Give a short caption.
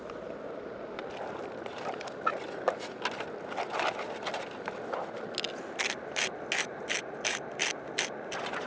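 A utensil scraping and clicking against a small camping pan as thick mashed potato is stirred.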